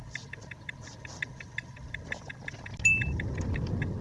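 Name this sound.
turn signal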